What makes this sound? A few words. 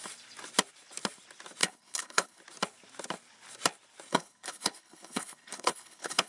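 footsteps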